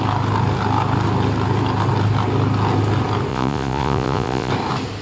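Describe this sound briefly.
A rebar rib-peeling and thread rolling machine running: its electric motor and gearbox hum steadily while the rolling head peels the ribs and rolls a thread onto a rebar end.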